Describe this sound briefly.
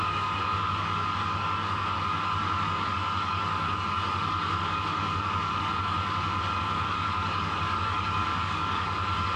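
Harrison lathe running at a steady speed with a constant high whine over a low hum.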